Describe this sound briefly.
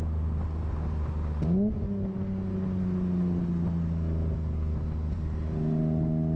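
1989 BMW E30 320i's M20B20 two-litre straight-six running through a Scorpion half-system exhaust, heard from the rear bumper on the move.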